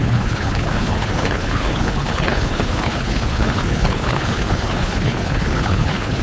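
Steady rain over a low, continuous rumble of city traffic.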